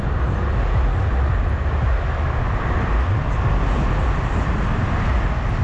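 Car driving along a road, heard from inside the cabin: steady engine and tyre noise with a deep, unsteady rumble.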